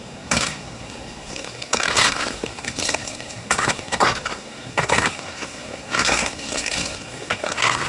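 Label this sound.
knocking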